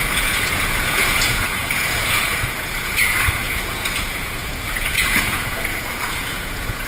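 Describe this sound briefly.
Kayak paddle strokes in calm water: the blades dipping and water splashing and trickling off them over a steady watery hiss, with a few sharper ticks now and then.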